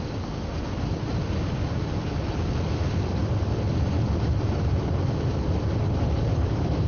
the city, the country & me: march 19, 2011
Berlin, Germany, 19 March, 15:07